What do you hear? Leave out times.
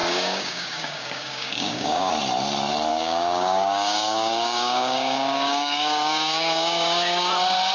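Rally car engines, several cars in turn, revving hard as they brake into and accelerate out of a tight junction: the engine note climbs under acceleration, drops back at each gear change, and swells and fades as each car passes.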